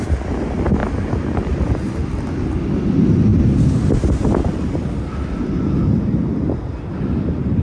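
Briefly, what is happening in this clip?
Wind buffeting the microphone: a low rumble that swells and fades, with a few brief knocks.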